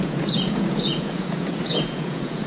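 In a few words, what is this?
bird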